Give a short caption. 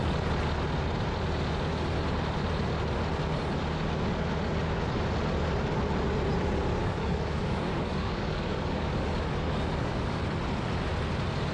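Dirt racing kart's small engine running at speed, heard from the kart itself.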